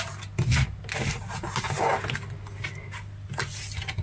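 Paper pages of a picture book being handled and smoothed flat by hand: a few short, soft rustles and brushes, with a light knock about half a second in.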